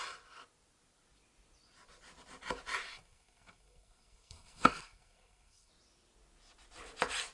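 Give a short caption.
Kitchen knife slicing small tomatoes on a wooden cutting board.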